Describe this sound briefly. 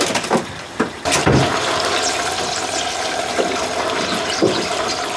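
Mentsuyu sauce going into a hot frying pan of fried eggs.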